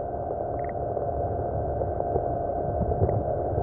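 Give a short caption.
Yamaha 40 hp two-stroke outboard motor running steadily, with the boat under way.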